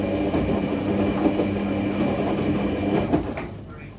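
Electra Microelectronic 900 front-loading washing machine running, its drum motor giving a steady hum as the drum turns the load of washing. The motor stops about three and a half seconds in, a pause in the drum's turning.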